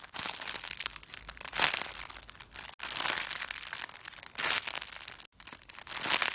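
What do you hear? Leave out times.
Clear plastic bags around foam toast squishies crinkling as they are squeezed and handled, in several bursts with two short breaks.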